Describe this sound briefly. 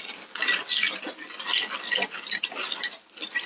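A metal spoon stirring salt into water in a glass bowl, scraping and clinking against the glass in an irregular run.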